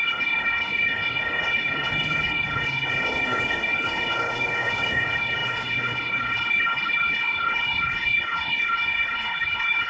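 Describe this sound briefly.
Wind buffeting the microphone, fading down.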